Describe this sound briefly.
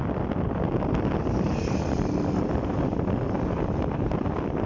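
Wind rushing over the microphone on a moving motorcycle, a steady dense noise with the bike's engine and road noise blended underneath.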